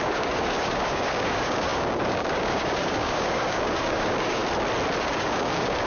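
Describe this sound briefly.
Riding in a moving road vehicle: a loud, continuous rushing noise of travel with engine and wind.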